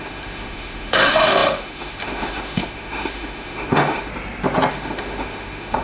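A metal chef's knife knocks and clatters on a wooden cutting board about a second in, the loudest sound, ringing briefly. A few softer taps follow as garlic cloves are moved about on the board.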